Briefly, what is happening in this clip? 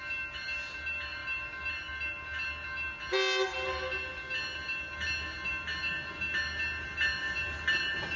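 Metrolink commuter train horn sounding on the approach.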